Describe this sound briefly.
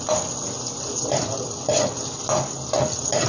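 Chopped garlic and ginger sizzling in hot oil in a metal wok, with a metal spoon clicking and scraping against the pan as they are stirred.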